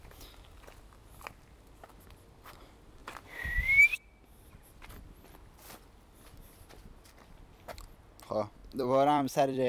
AfricanTide, Igglehorst, Dortmund - Arash greets the German Spring...
Dortmund, Germany, 12 May 2017